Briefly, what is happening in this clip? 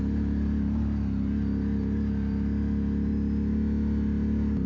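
Can-Am Renegade XMR 1000 ATV's V-twin engine running at a steady, loud throttle.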